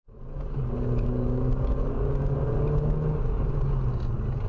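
Car engine running and road noise heard from inside a moving car, a steady hum with road rumble, starting abruptly about a third of half a second in. A couple of faint clicks near the end.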